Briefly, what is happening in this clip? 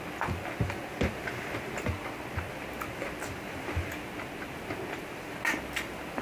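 A person eating rice and chicken by hand: scattered soft clicks and smacks of chewing and of fingers working the food on a plate.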